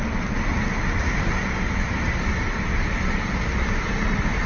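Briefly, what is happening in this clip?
Steady low background rumble and hiss.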